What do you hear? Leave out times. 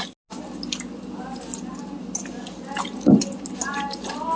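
Wet squishing as a hand kneads raw chicken pieces into a creamy marinade in a glass bowl.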